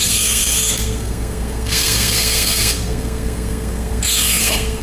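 Aerosol spray can hissing in three separate bursts, the last one shortest, as lubricant is sprayed onto a seized drive shaft coupling to free it.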